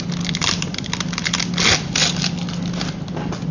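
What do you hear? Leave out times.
Crinkling and rustling of something being handled.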